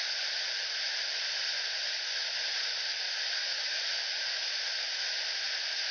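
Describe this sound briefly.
Waterfall and the rocky stream below it rushing: a steady, unchanging hiss of falling water with little low end.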